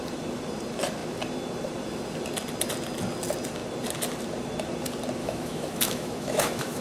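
Hands squeezing and pulling apart a raw bell pepper, giving scattered crisp snaps and crackles, with two louder snaps about two-thirds of the way through. A steady low hum runs underneath.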